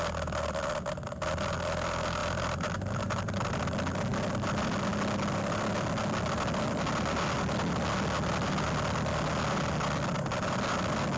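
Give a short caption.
Quad bike (ATV) engine running loud and steady while riding along a dirt track, heard from on board.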